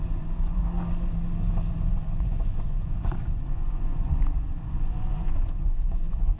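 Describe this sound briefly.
Fiat 124 Spider Abarth's turbocharged 1.4-litre four-cylinder running at speed with the top down, mixed with wind and road noise in the open cabin; the engine note rises and falls a little.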